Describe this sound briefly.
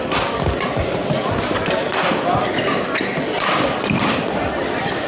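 A badminton rally: rackets strike the shuttlecock in irregular sharp cracks.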